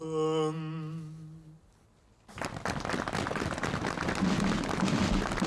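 A man's voice holds a last long note for nearly two seconds; after a short silence an audience starts clapping, the applause building a little.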